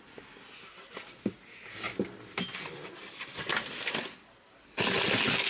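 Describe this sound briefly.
Crinkly packaging being handled.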